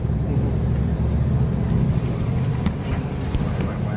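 1971 Ford Bronco's engine, heard from inside the cab, pulling away in first gear with a lot of throttle. The low engine drone grows a little louder around the middle, with a few light clicks near the end.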